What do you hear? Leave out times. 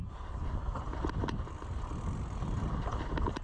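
Mountain bike ridden along a dirt trail: a steady rumble of wind on the microphone and tyres on the ground, with many sharp clicks and rattles as the bike jolts over bumps.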